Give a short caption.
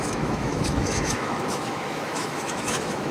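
Construction machinery working on a railway site: diesel excavators and dumpers running steadily, with scattered short scrapes and clinks of metal against gravel and earth.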